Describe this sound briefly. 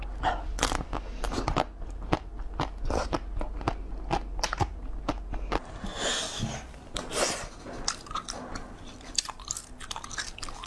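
Crunching bites and chewing of frozen sweets, many sharp crunches in quick succession throughout.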